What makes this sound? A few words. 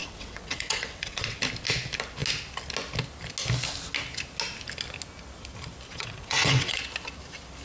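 power tool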